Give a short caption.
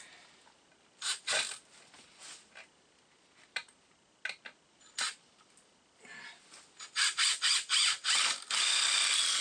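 Ryobi cordless drill running in several short bursts with a rising whine, boring in at an angle to fasten the wooden legs of a 2x2 frame, with clicks of handling between bursts.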